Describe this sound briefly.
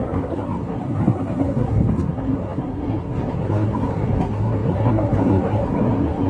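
Diesel train running steadily along rusty, rarely used branch-line track: a constant engine drone over the rumble and clatter of wheels on rail.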